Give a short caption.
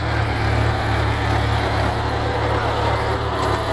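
John Deere 5050D tractor's three-cylinder diesel engine running steadily under load, driving a rotary tiller whose blades churn through the soil.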